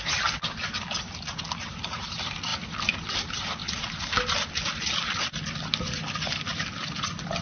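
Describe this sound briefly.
Silicone spatula quickly stirring raw egg, sugar and vegetable oil in a clay bowl.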